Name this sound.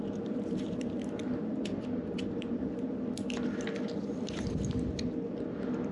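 pliers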